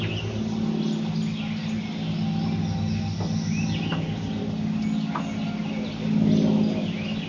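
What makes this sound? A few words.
birds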